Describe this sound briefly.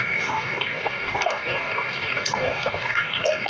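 A spoon stirring thick, wet chicken korma gravy in a large metal pot: soft squelching and dripping sounds over a faint steady hiss.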